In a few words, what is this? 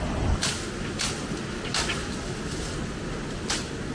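clicks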